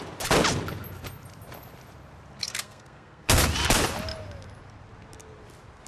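Film gunshots from a handgun: two loud shots half a second apart at the start, a fainter one near the middle, then two more about three and a half seconds in, each trailing off in a long echo.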